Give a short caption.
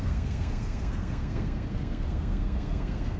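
Long Norfolk Southern manifest freight train rolling past: a loud, steady, unbroken rumble of the freight cars on the rails.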